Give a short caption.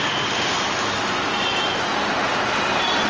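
Steady roadside traffic noise.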